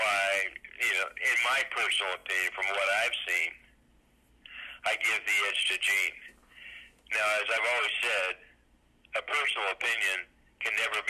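Speech only: a person talking in short phrases with brief pauses. The voice sounds thin and narrow, like a telephone line.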